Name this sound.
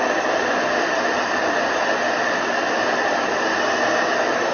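hair dryer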